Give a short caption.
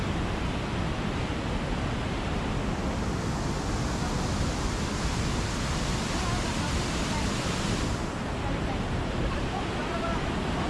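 Steady rush of a waterfall cascading over rocks.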